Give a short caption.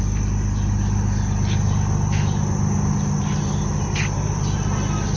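Steady high-pitched insect chirring over a low steady hum.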